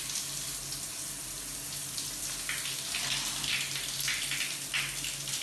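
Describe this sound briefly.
Shower running: a steady hiss of falling water with frequent short spattering splashes.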